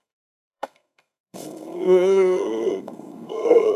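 A man's wordless groaning vocal sound starts about one and a half seconds in and lasts about a second and a half. A second, shorter groan follows near the end.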